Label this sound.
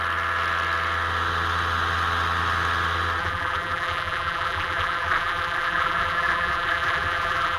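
paramotor engine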